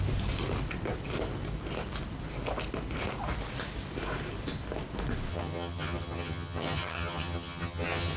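A person biting into a sushi roll and chewing it close to the microphone, with many small crunchy clicks from the mouth throughout.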